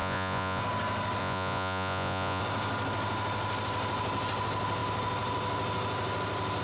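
Diesel locomotive running close by: a loud, steady engine drone with a constant low hum and a held higher whine, with no change in pace.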